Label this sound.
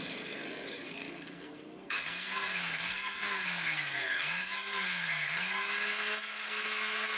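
power tool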